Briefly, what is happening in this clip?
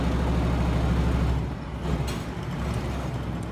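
Home-built crank-and-flywheel machine, driven by a 12 V electric motor, running steadily with a low mechanical hum.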